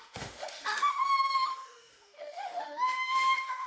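Excited voices and laughter, including long held vocal sounds, with a sharp thump about half a second in.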